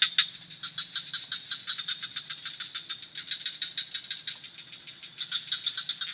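Night chorus of insects: a steady high-pitched trill, with bouts of a louder, rapid pulsing call, about eight pulses a second, every couple of seconds, over a faint low drone.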